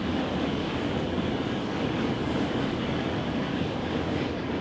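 A train running with a steady, continuous rumble and no breaks.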